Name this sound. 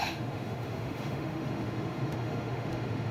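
spatula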